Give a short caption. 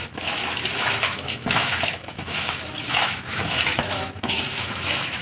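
A hand squishing and kneading chicken pieces in a thick spice paste in a stainless steel bowl: soft, wet squelching in uneven strokes.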